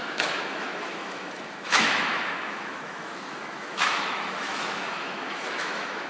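Three sharp bangs, each trailing off in an echo, the second one the loudest, over a steady background noise.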